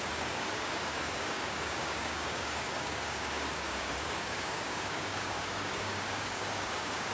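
Steady rushing of a shallow river running over stones, an even hiss with no breaks.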